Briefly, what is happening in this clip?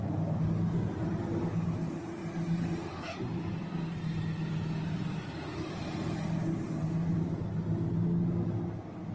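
Komatsu PC350-7 excavator's six-cylinder diesel engine running, its note rising and falling as the machine works its boom and arm.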